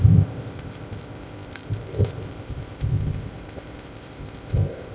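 Muffled underwater sound picked up through a camera's waterproof housing: several low, dull thumps from the diver's movements, with faint scattered clicks above them.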